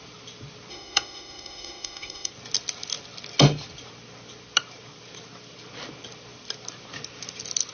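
Bars of soap being handled and set on a plastic soap-cutter base: scattered light clicks and taps, with one louder knock about three and a half seconds in as a bar is set down.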